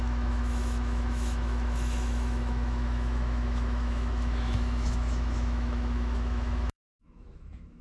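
A steady low rumbling hum with a constant tone in it, with a few soft breathy exhales over it as smoke is blown out. About six and a half seconds in it cuts off abruptly to a much quieter room.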